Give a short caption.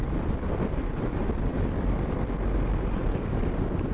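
Bajaj Pulsar NS200's single-cylinder engine running steadily as the motorcycle rides at speed, mixed with wind noise on the handlebar camera's microphone.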